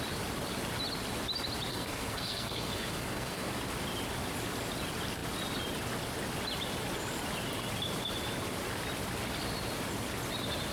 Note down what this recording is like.
Ho usato uno Zoom H2n con il filtro antivento nuovo di pacca.